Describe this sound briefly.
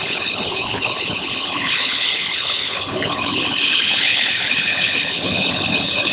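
Band saw running and cutting through small blocks of wood.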